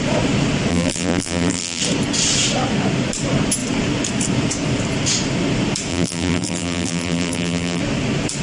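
Sharp metallic clicks and clinks from a torque wrench and socket on the cylinder head bolts, spaced about a second or more apart, over a steady low hum. This is the final tightening of the head bolts to 95 N·m.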